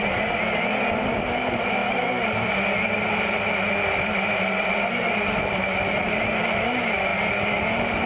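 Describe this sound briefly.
Walkera QX350 quadcopter's four motors and propellers whining steadily, heard close up through the drone's own onboard camera. The pitch wavers slightly as it manoeuvres.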